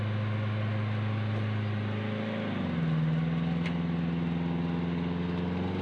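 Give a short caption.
Lifted off-road 4x4's engine running at steady revs under load as the vehicle climbs out of a muddy rut.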